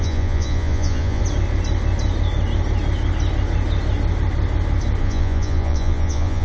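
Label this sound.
bird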